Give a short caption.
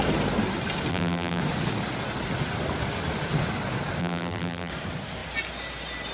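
Heavy truck's diesel engine pulling under load as the truck drives through a shallow icy stream, water splashing and rushing around its wheels.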